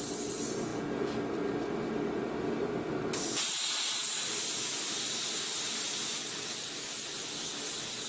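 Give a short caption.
Plasma cutter torch cutting through metal plate: a loud, steady hiss of the arc and air.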